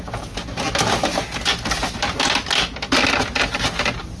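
Plastic clicks, rattles and scrapes as the top scanner housing of an Epson WF-2630 printer is worked loose by hand and slid sideways off its catch. The clicks come in a quick irregular run, busiest in the middle.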